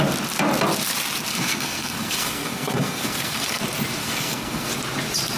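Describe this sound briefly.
Steady outdoor rushing background noise with scattered sharp knocks and rustles.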